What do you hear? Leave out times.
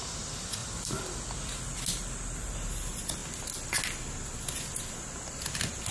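Pocket knife blade cutting Eastern White Pine.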